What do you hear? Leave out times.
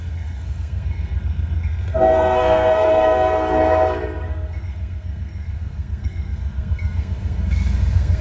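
Freight locomotive's multi-note air horn sounding for a grade crossing as the train approaches.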